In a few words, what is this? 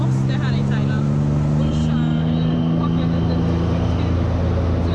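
tuk-tuk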